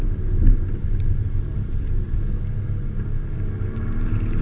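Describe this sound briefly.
Volkswagen Golf GTI Mk5 driving on a snowy road, heard from a camera mounted on the outside of the car: a steady low rumble of engine and tyres, with the engine note rising and falling as the driver works the throttle.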